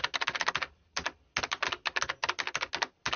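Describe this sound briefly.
Typing on a computer keyboard.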